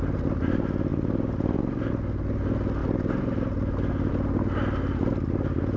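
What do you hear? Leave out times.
Honda CRF1100L Africa Twin's parallel-twin engine running steadily while riding over a loose, rocky gravel track, with a scraping clatter of stones under the tyres. Several sharp knocks as the bike hits rocks.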